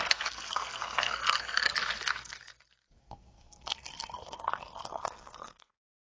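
Liquid pouring and splashing in two stretches of about three seconds each, with a short break between them and a sudden stop.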